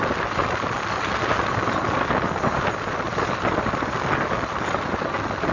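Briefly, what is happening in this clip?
Steady running noise of an Indian Railways express passenger coach, its wheels rolling over the rails, heard from the open coach doorway.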